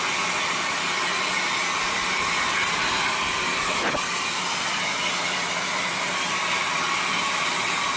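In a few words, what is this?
parrot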